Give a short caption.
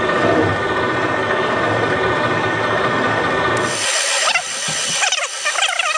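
Seat and guide machine running at slow speed as its cutter bores the pocket for a hardened exhaust valve seat insert in a cylinder head.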